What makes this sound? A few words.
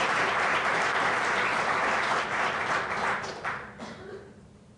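audience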